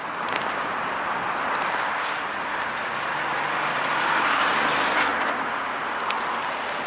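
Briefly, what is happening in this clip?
Busy multi-lane highway traffic: a continuous roar of tyres and engines from cars and heavy trucks, swelling several times as vehicles pass close by.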